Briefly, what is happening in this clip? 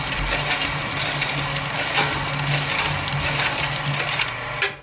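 ERSO 1005FB business card slitter running steadily as it slits a sheet into cards.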